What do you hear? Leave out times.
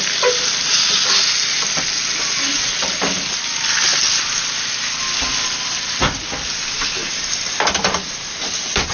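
Floured yellow belly fillets sizzling steadily in hot olive oil in a frying pan, with scattered scrapes and knocks of a spatula against the pan as the fillets are flipped.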